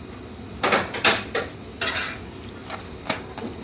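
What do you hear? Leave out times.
Metal spatula scraping and tapping against a black iron tawa as a paratha fries.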